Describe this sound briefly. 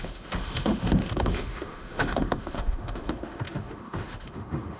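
Handling noise at a pickup's camper shell: scattered clicks and knocks as the rear glass hatch is unlatched and lifted, with footsteps and rustling in dry grass.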